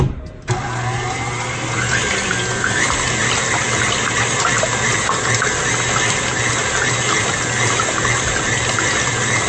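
KitchenAid Classic tilt-head stand mixer: a short knock as the head comes down, then just under a second in the motor starts and runs steadily, its wire whisk beating raw egg whites in a stainless steel bowl with a wet, splashy sound and light ticking. This is the first stage of whipping, the whites turning to a loose foam.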